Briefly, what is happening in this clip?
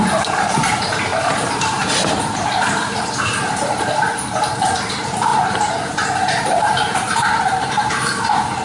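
Newborn Ragdoll kittens suckling at their mother, a continuous wet clicking and smacking.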